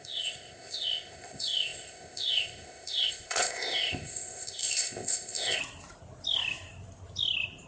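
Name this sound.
air rifle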